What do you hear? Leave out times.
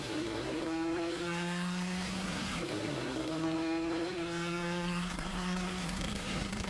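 Porsche 718 Cayman GT4 Clubsport's flat-six engine, heard from inside the cockpit, pulling hard under full throttle with its pitch climbing.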